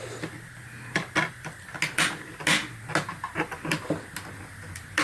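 Sharp clicks and taps of a DVD being pressed back onto the centre hub of a digipak tray. The two loudest come a little past one and a half seconds in, with another near the end.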